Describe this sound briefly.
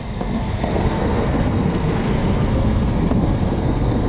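Steady rushing noise of wind buffeting the microphone and wheels rolling over pavement while riding an electric skateboard.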